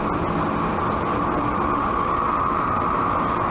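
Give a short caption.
MTR M-train electric multiple unit running, heard from inside the carriage.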